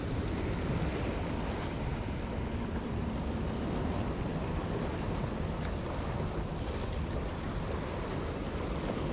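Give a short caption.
Sea waves washing around shoreline rocks, with wind noise on the microphone.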